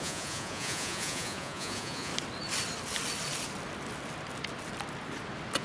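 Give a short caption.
Outdoor ambience with a small bird chirping over and over, short high notes in little runs.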